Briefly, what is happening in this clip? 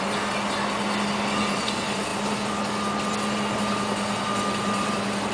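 UD Trucks Quon's diesel engine droning steadily at cruising speed, heard from inside the cab along with road noise.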